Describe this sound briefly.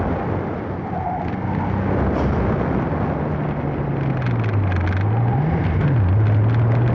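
Car engine driven hard through a cone course.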